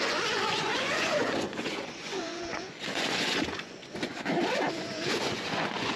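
Snoring and farting sounds: several irregular rasping bursts, some carrying short wavering pitched tones.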